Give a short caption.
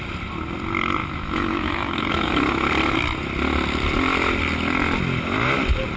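Motocross bike engine heard onboard, revving up and falling back over and over as it accelerates and shifts around the dirt track, with a few sharp knocks along the way.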